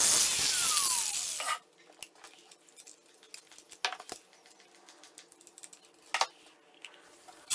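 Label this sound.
angle grinder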